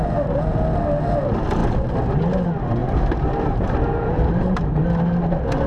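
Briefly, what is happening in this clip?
Rally car engine heard from inside the cockpit, pulling hard at high revs.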